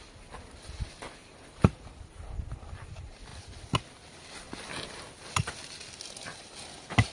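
A pickaxe striking hard, stony soil while digging: four heavy blows about two seconds apart, each a sharp thud with a crunch of earth and stones, and a few lighter knocks between them.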